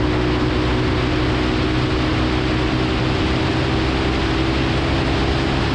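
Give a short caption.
Can-Am Renegade 1000R ATV's V-twin engine through dual Two Brothers exhausts.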